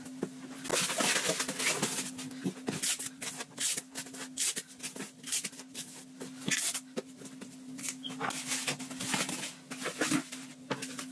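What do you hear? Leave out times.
Corrugated cardboard being folded and handled, with irregular rustles, scrapes and light taps, over a steady low hum.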